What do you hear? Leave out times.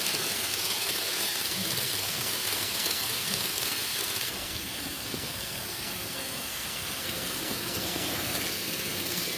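N-gauge model container freight train running on the layout's track: a steady rolling hiss of small wheels on rails.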